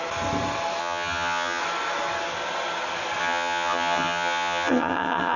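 Handheld hair dryer blowing steadily, drying a wet puppy's coat. Near the end a quick run of about six short, loud vocal sounds cuts in over it.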